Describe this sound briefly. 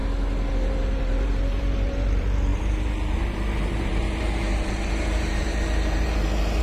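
Diesel farm tractor engine running steadily under load as it pulls a heavily loaded earth trolley over soft dirt, with a deep rumble.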